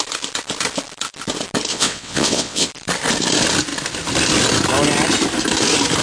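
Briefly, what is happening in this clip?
Hand-pushed Lego robots clattering on a wooden floor.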